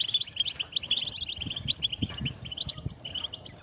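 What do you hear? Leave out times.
European goldfinches singing: a dense, unbroken run of fast, high-pitched twittering and chattering trills.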